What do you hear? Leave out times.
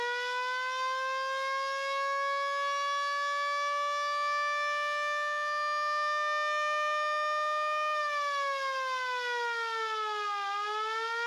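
Motoruch MSS-1 vehicle alarm siren wailing. It holds its top pitch.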